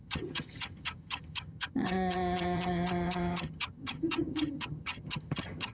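Fast, even clock ticking, about five ticks a second, a timer tick marking thinking time. About two seconds in, a steady humming tone comes in for nearly two seconds, with a shorter one soon after.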